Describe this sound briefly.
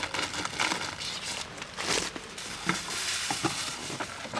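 Papers and plastic wrappers rustling and crinkling as hands rummage through the open glovebox of a 2012 Kia Picanto, with many sharp clicks and knocks from the hard plastic glovebox being handled and lowered.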